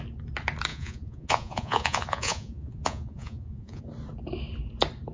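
Plastic packaging of a Kinder Joy egg being handled and opened: a few sharp clicks, then about a second of crinkling and tearing as the cover is peeled off, followed by a couple more clicks.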